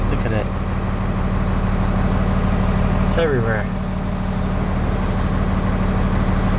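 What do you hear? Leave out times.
Diesel engine of a Hino tow truck droning steadily, heard from inside the cab while driving.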